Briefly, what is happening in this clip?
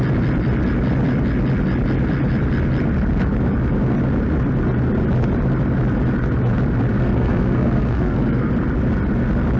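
Steady loud wind rush on the microphone and road rumble from a moving road bicycle.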